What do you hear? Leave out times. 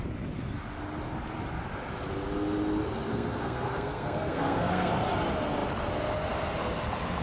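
Road traffic at an intersection: cars passing by with tyre and engine noise.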